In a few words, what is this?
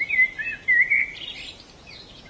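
bird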